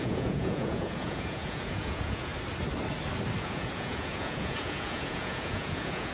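Steady rumbling hiss of a Boeing 737-700's cabin noise, heard from inside the aircraft.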